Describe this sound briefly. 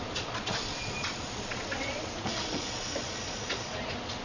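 Scattered small clicks and taps as small speaker units are set into and pulled out of a test fixture.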